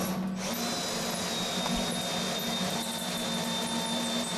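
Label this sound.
hole saw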